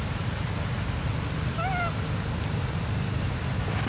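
A macaque gives one short, high coo about halfway through, rising then dipping slightly, over a steady low rumble.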